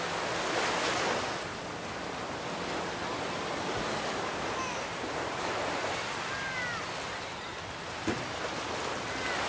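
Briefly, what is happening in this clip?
Waves washing onto a beach.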